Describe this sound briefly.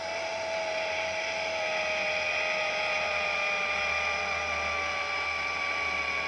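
Zipline trolley pulleys running along the steel cable: a high, whining, several-toned hum that slowly falls in pitch, over a steady rushing noise.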